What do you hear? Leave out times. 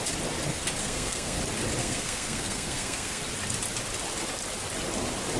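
Steady rain falling, with low rumbles of thunder.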